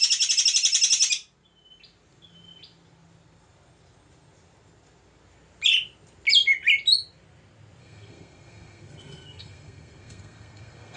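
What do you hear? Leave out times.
Caged cucak ijo (green leafbird) calling: a few short chirps.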